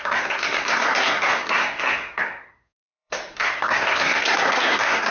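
Applause: many hands clapping together in two bursts of a few seconds each, broken by a brief silence about three seconds in.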